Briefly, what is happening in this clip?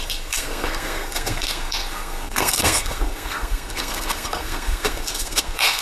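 Packing tape being ripped off a large cardboard box, with cardboard scraping and rustling.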